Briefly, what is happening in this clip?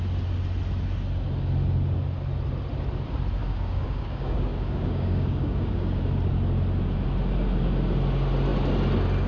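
Heavy diesel engine idling with a steady low hum.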